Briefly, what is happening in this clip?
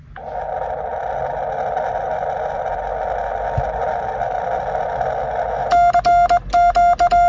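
Xiegu X6100 transceiver's CW sidetone, one steady mid-pitched beep keyed on and off into Morse code by a home-built cootie (sideswiper) key, in two runs of sending.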